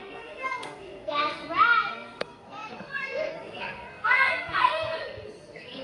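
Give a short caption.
Many children's voices talking and calling out over one another in a large hall.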